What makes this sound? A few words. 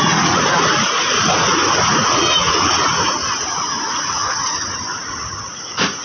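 sea waves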